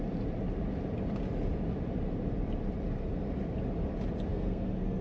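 Steady rumble of road and engine noise inside a moving car's cabin.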